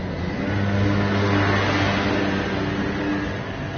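A motor vehicle passing close by on the street, its engine hum and tyre noise swelling to a peak about halfway through and then fading.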